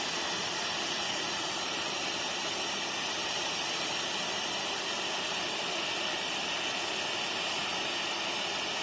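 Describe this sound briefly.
Jet turbine noise from a Boeing 737 airliner standing on the apron: a steady high whine over an even rush that does not change.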